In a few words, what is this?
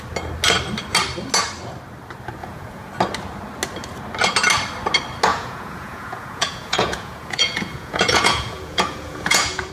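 hand tools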